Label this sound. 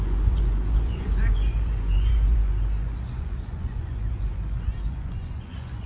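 outdoor ambience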